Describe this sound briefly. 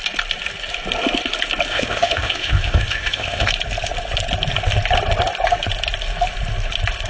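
Water heard underwater: a steady low churning rush with frequent faint crackling clicks.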